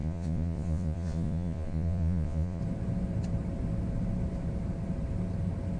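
Wind rumbling on the microphone of a camera mounted on an open bass boat, with a faint steady hum underneath and a couple of faint clicks.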